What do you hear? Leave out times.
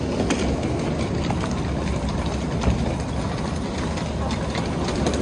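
Footsteps and rolling suitcase wheels clattering along a station platform, with many small irregular clicks over a steady low hum.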